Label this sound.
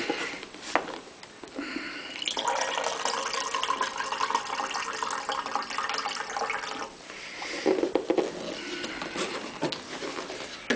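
liquid pouring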